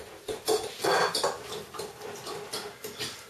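A utensil stirring and scraping wet fritter batter in a ceramic bowl, with irregular clinks and knocks against the bowl, the loudest a little after a second in.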